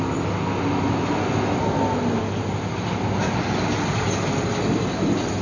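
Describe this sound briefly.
Diesel engine of a heavy fuel tanker truck running as the truck moves slowly past, with a steady low hum under the road noise.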